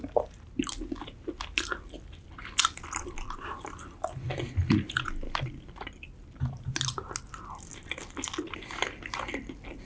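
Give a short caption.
Close-miked chewing and biting of roast chicken: a steady run of many short, irregular mouth clicks.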